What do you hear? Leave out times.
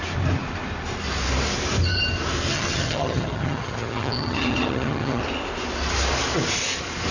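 A wheeled plastic mop bucket rumbles as it is rolled across a concrete garage floor, with scattered knocks.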